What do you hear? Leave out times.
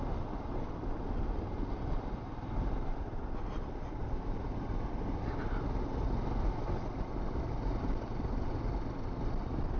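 Motorcycle being ridden on a gravel track: steady engine and wind rumble.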